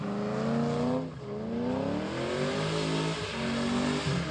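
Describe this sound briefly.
Holden VY Commodore wagon's LS1 V8 held at high revs through a burnout, with the rear wheels spinning.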